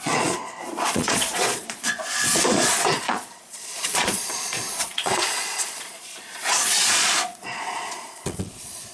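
Handling noise of a heavy one-piece porcelain toilet being carried in and lowered toward the floor: irregular scraping and rubbing with a few knocks, loudest about a third of the way in and again about two-thirds in.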